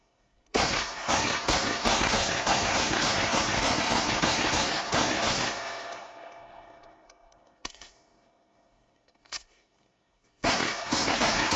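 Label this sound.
pistol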